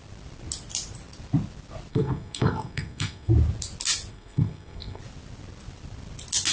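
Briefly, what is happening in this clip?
Small plastic Lego pieces clicking and snapping together in the hands, in scattered clusters of faint clicks.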